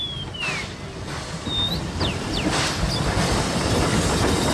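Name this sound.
steam locomotive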